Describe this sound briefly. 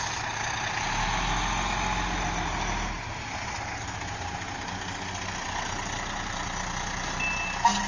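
A fire truck's diesel engine runs steadily as the rig manoeuvres.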